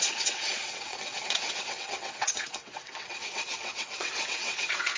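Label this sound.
lead pellets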